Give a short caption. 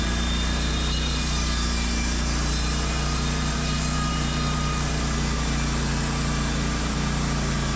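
Wood-Mizer LT35 band sawmill running steadily as its saw head passes along a red oak quarter log.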